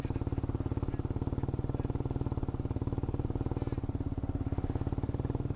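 Motorcycle engine running at a steady speed while riding, with an even, fast exhaust pulse and no change in pitch.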